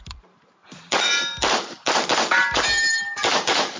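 Rapid pistol shots, roughly two a second starting about a second in, with steel targets clanging and ringing after the hits.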